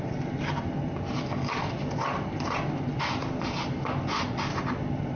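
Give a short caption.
Chopsticks scraping and tapping against a plastic plate as they tear cooked chicken breast into shreds: irregular light clicks and short scrapes, a few of them sharper.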